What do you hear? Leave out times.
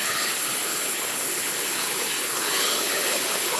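Steady high-pitched drone of insects in the trees.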